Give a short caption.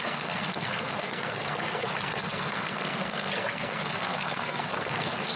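Steady wash and trickle of water around a moving canoe.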